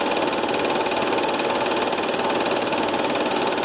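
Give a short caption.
Film projector running: a steady mechanical clatter and whir that never changes, with a few held tones in it.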